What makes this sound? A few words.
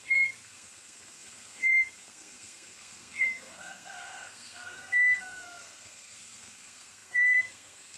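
songbird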